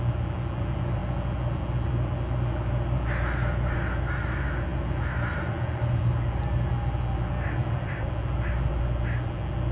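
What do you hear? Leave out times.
Repeated bird calls.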